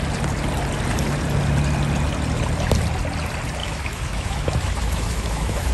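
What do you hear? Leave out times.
Steady rushing outdoor background noise with a low rumble underneath, like running water.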